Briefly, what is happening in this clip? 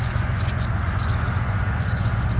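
Diesel locomotive of the Soviet era working in the distance, its engine a low, steady, rhythmic throb.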